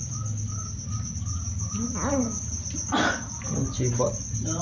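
Crickets chirping steadily in the background, with a single sharp knock about three seconds in.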